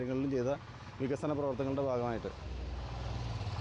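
A man speaking briefly, then from about halfway a motor vehicle's engine sets in close by, a low rumble with a fast, even pulse that grows louder.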